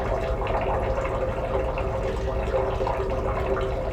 berlin, pflügerstraße: gully - the city, the country & me: gully
the city, the country & me: august 20, 2010